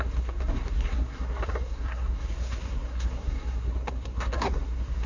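Car being started after two nights in −22 °C cold without its block heater: a steady low hum with scattered clicks and knocks as the key is worked, the cold engine slow to catch.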